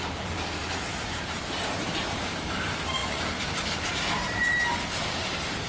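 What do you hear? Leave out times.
Loaded freight cars of a slowly moving train rolling past, a steady rumble of steel wheels on rail.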